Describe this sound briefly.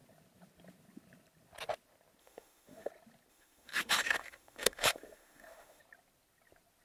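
Underwater sound picked up through an action camera's housing.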